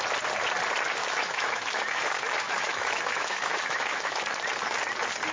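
Crowd applauding: steady, dense clapping from many people.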